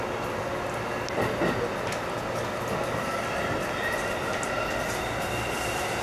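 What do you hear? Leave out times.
JR East E531 series electric train running, heard from inside the car.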